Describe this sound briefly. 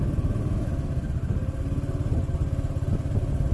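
TVS Apache RTR 180's single-cylinder four-stroke engine running steadily at low speed while the motorcycle is ridden slowly, its pitch staying even throughout.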